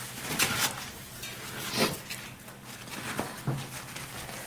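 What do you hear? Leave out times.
A paper towel rustling and crumpling in the hands as they are dried.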